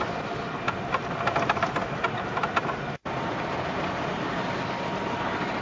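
Steady engine and road noise inside a moving car. There are a few light clicks or rattles in the first three seconds, and a momentary gap a little after three seconds where the recording cuts.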